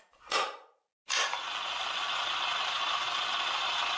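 A single sharp crack about half a second in, then rain on wet pavement starts abruptly a second later and keeps on as an even hiss.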